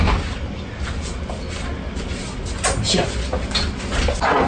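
A single sharp knock just after the start, like a door or container being shut, then a few light household clicks and short bursts of laughter near the end.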